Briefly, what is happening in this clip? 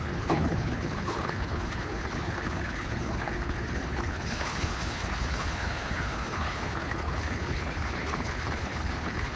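A JR East E235-1000 series electric commuter train rolling slowly along a station platform: a steady low rumble and hiss.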